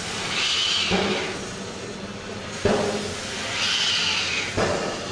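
Steam locomotive pulling slowly away: an exhaust chuff about every second and three-quarters, and two long hisses of steam from the cylinders, one about half a second in and one about four seconds in.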